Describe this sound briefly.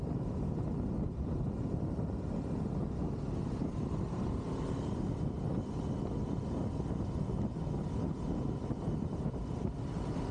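Motorcycle running at a steady speed while riding, with wind rushing over the microphone.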